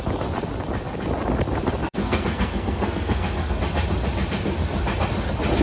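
Mangla Lakshadweep Express passenger train running along the track, wheels clattering over the rails under a steady heavy rumble. There is a brief dropout about two seconds in.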